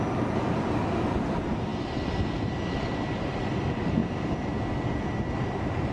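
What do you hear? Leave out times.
Trenitalia E.464 electric locomotive running close by: a steady loud rumbling hum of its machinery and cooling fans.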